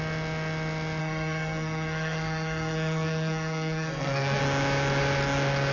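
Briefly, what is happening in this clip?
Falcon Evo RC model aircraft's motor and propeller running steadily, heard through its onboard camera as a constant whining drone.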